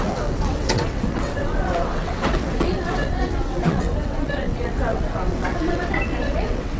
Target, Chicago, World Listening Day - Target, World Listening Day
walking past cashiers in to the store on a busy Sunday afternoon, World Listening Day, WLD, Target store
Chicago, IL, USA, 18 July 2010